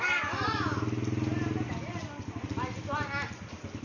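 Small step-through motorcycle engine running at low speed as the bike moves off slowly: a steady, pulsing drone that fades after about two seconds. Voices call briefly over it.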